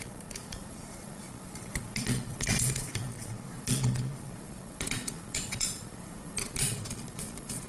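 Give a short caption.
Scattered light metallic clicks and clinks of aluminium C-channel and M3 hardware being handled while hex cap bolts are tightened into the channel end caps.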